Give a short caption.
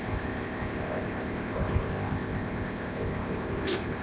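Steady engine drone with a constant low hum, from the diesel power pack of a self-propelled modular transporter.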